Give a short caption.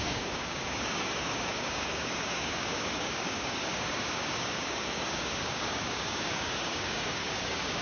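Steady roar of rushing water from waterfalls pouring into rocky pools.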